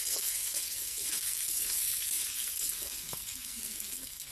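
Potato slices sizzling as they fry in a metal wok, with a metal spatula scraping and clinking against the pan as they are stirred. The clinks thin out and the sizzle gets a little quieter near the end.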